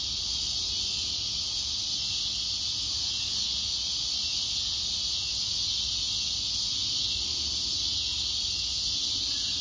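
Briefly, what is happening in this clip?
A chorus of cicadas in the trees.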